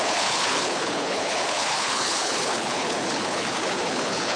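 Jet engines of a Rafale fighter running at high power on a carrier flight deck: a steady, even rushing noise that holds at one level.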